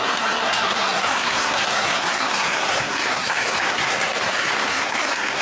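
Large theater audience applauding, a dense, steady clapping that holds at one level throughout.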